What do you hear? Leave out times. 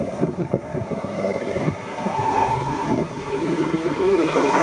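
Electric Renfe commuter train moving along the platform and gathering speed, its traction motors whining in several tones that rise steadily in pitch. Wheel clatter runs underneath and grows louder.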